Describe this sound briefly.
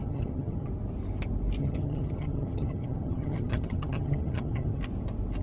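Chewing a mouthful of poke, with scattered light clicks of chopsticks against a plastic bowl, over a steady low background hum.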